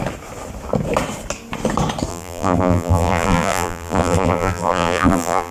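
Makeup cases and eyeshadow palettes clicking and knocking together as a hand rummages through a zippered makeup bag, a string of irregular light knocks.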